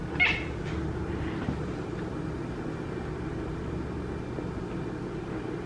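Steady low room hum with faint constant tones, and one short, sharp sound about half a second in.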